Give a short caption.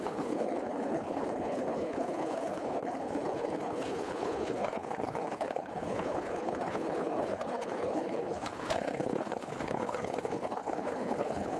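Skateboard wheels rolling over sidewalk pavement: a steady rolling noise from several boards, broken by a few sharp clicks as the wheels cross cracks and joints.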